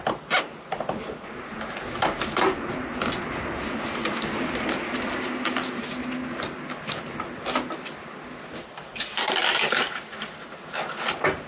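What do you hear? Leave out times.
Irregular metallic clicks and clinks as steel rocker arms, wave washers and the rocker shaft of a Honda engine's cam holder assembly are handled and fitted in a stainless steel parts tray.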